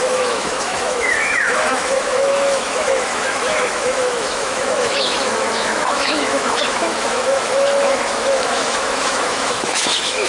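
Insect buzzing, its pitch wavering up and down, with a few faint high chirps in the background.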